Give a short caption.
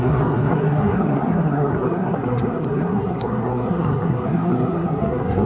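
An HM Coastguard AgustaWestland AW189 search-and-rescue helicopter's rotors and turbines making a steady drone as it flies low along the hillside, with a few faint ticks over it.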